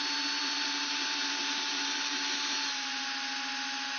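Cordless drill running at a steady high whine, boring at a rubber bumper foot on the bottom of a hardwood cutting board, then stopping abruptly at the end.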